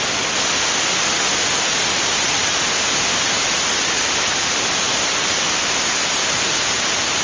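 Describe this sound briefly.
Steady, loud rush of airflow over a wing-mounted camera in jet flight: an even, hissy wind noise that does not change.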